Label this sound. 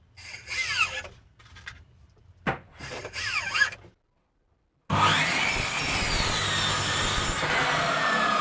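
power drill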